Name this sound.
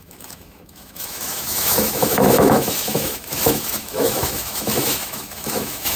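plastic bag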